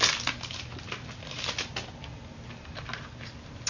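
A small cardboard box of Morinaga Milk Caramel candies being opened by hand: crinkling and rustling of paper and card in short spells, loudest about a quarter second in and again near two seconds.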